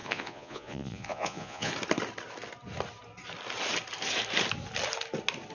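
Cardboard box flaps being pulled open and crumpled newspaper packing rustling and crinkling as it is lifted out, with scattered light knocks; the rustling is densest about four seconds in.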